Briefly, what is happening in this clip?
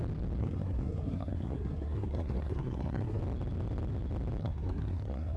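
Phoenix 920 Pro XP fiberglass bass boat running at speed under outboard power: a loud, steady rumble of engine, hull and water.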